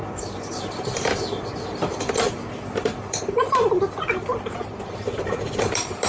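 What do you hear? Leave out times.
Kitchen knife slicing red potatoes on a plate: irregular sharp clicks and taps as the blade cuts through and strikes the plate.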